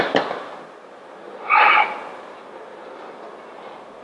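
A quick run of sharp clacks from the cable machine as the handles are pulled up into position, then a short, forceful exhale through the mouth about two seconds in.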